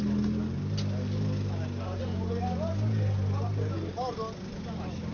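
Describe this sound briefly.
A car's engine idling with a steady low hum under indistinct voices of people talking nearby.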